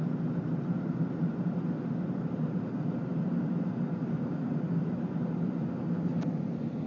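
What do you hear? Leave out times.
Steady airliner cabin drone of engines and airflow, heard at a window seat, low and unbroken.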